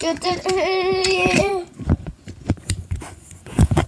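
A young child's voice holding a high, slightly wavering note for about a second and a half, followed by several dull knocks and thumps of the phone being handled, the loudest near the end.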